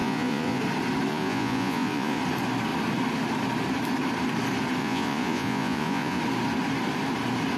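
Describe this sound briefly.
Egg batter and a chicken cutlet sizzling steadily in hot oil in a nonstick wok, while a metal spoon works the frying batter.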